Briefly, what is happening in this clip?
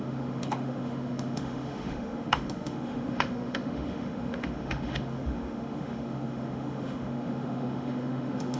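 Computer keyboard keys and mouse buttons clicking at irregular intervals, over a steady low hum.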